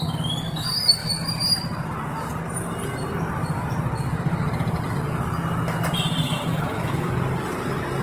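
Key-duplicating machine's electric motor switching on and running with a steady hum, its cutter and brush wheels spinning. It gives a few short high squeals, and there is a sharp click about a second in.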